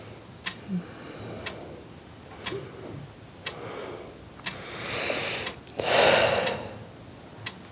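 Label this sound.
clock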